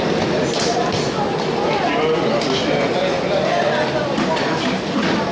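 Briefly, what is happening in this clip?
Indistinct voices talking and calling out, none clear enough to make out, over a steady background hubbub, with a few sharp knocks or claps.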